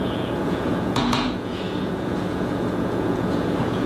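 A steady droning hum, with two sharp clicks a little over a second in.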